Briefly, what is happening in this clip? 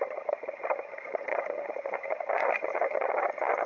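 Wind buffeting the microphone and choppy sea splashing against a fishing kayak.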